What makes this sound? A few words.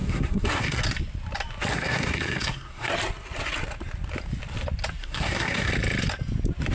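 small engine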